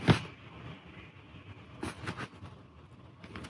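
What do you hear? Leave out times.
Hands handling and turning a cardboard product box: irregular rubbing and scraping noises.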